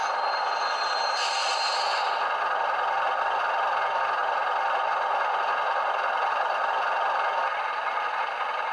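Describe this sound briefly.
Bachmann Class 105 diesel multiple unit model's DCC sound (Wheeltappers sound file on a LokSound micro decoder) playing the railcar's diesel engine running as the model drives along, heard through its small onboard speaker.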